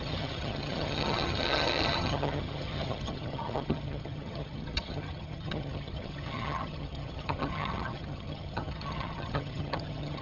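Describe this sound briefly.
Wind blowing across the microphone and water rushing along the hull of a sailboat under sail.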